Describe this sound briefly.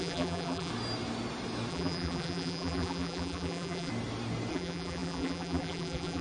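KRL Commuterline electric commuter train standing at the platform, its onboard equipment giving a steady low hum.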